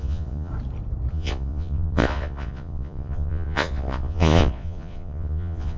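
The hood of a junked Jeep Grand Cherokee WJ is pulled down and slammed shut with one loud metal slam, after a few smaller clanks and knocks.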